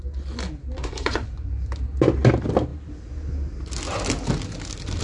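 Clear plastic packaging crinkling and rustling as wrapped shop items are handled. Scattered clicks and two sharp knocks come around the middle, then a longer rustle near the end.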